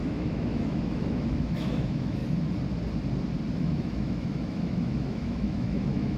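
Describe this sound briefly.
Interior of a Korail Line 3 subway car, a new Woojin-built IGBT-inverter electric train, running at speed: a steady, loud rumble of wheels on rail and running gear.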